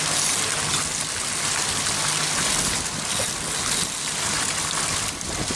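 Steady wind and sea noise on board a fishing boat, with a low steady motor hum underneath.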